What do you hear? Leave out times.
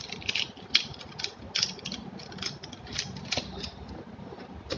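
Plastic pens and pencils clicking and tapping against each other as they are handled and pulled out of a school backpack, in irregular light clicks with a little rustling.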